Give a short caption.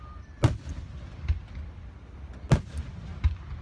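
Aerial firework shells bursting.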